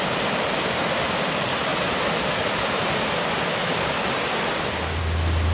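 Fast creek water rushing over rocks and through small rapids, a steady even rush of white water. About four and a half seconds in, a steady low rumble joins it.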